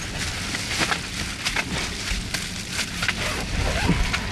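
Soft rustling and scattered clicks of movement and handling over a low rumble, with a short pitched sound about four seconds in.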